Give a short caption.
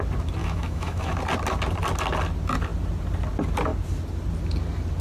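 Paper rustling and light plastic clicks as hands rummage through folded slips of paper in a clear plastic bowl and pull one out.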